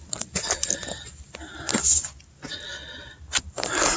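Footsteps crunching irregularly on a rocky dirt trail strewn with dry leaves, with one sharp click a little before the end.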